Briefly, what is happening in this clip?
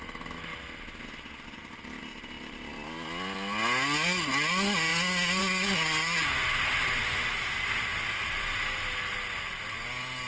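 Suzuki RM125's two-stroke single-cylinder engine revving as the dirt bike rides off.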